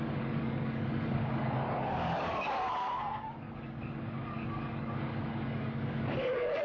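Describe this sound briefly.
Car engine running steadily, with tyre squeals.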